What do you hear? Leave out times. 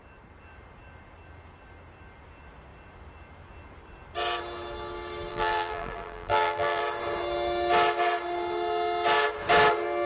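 Amtrak Pacific Surfliner passenger train approaching and running through.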